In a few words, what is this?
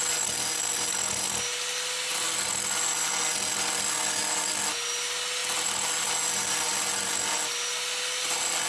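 angle grinder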